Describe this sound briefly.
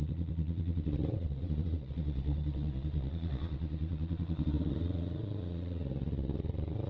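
Motorcycle engine running under way, revving up and changing gear several times.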